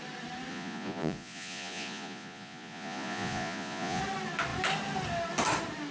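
Bicycle rollers whirring under a road bike's spinning tyres, the hum wavering up and down in pitch and getting louder about halfway through. A few sharp knocks cut in, the loudest near the end.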